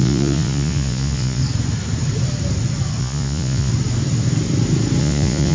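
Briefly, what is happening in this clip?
Steady low background rumble.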